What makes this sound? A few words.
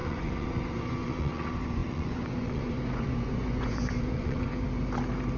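car engine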